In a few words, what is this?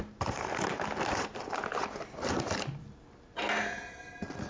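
paper packet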